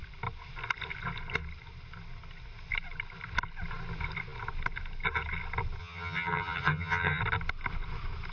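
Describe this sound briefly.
Windsurf board planing fast over chop: water hissing and spraying off the board, with frequent sharp slaps as it hits the waves, and wind rumbling on the microphone.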